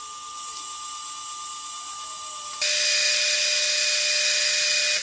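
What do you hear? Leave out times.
Metal lathe running and turning a steel workpiece.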